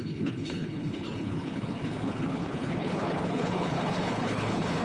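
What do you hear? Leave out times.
Steam-hauled goods train running past close by: a steady low rumble of the wagons with rail clatter.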